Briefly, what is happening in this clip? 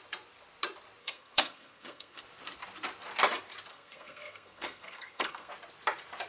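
Screwdriver working the ground screw on a household receptacle while the bare copper ground wire is freed.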